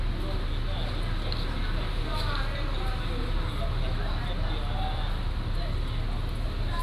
福澳村, Nangan Township - Small Square
In the Small Square, Square in front of the community, Traffic Sound